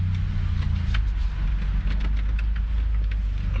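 The Honda Prelude's H22A1 2.2-litre four-cylinder engine running steadily at low revs, heard from inside the cabin, with its ignition timing just set to 15 degrees. Its low hum dips slightly in pitch about a second in, with a few faint clicks.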